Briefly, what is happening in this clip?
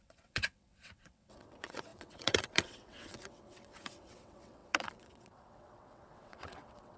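Hard plastic storage tote handled: a knock as it is set down.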